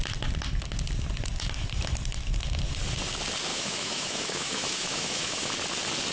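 Wood fire under a wok crackling, with many sharp pops over a low rumble. About three and a half seconds in, this gives way to a steady, even hiss of the cured-rib stew simmering in the wok.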